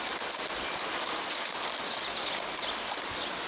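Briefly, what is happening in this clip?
A horse walking on a dirt track, its hooves making faint, irregular clip-clop clicks.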